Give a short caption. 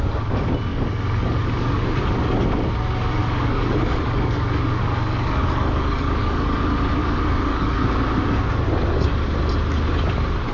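Yamaha motorcycle running steadily while being ridden, its engine a constant low rumble under road and wind noise.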